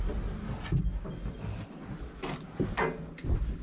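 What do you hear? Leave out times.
Irregular knocks and bumps in a metal livestock truck crowded with calves, over a low rumble.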